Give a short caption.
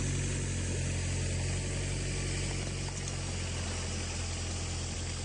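Pickup truck engine pulling a loaded boat trailer up the ramp.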